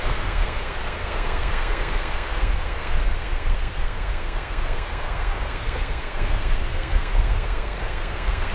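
Small waves breaking and washing up a sandy beach: a steady rush of surf, with wind rumbling on the microphone.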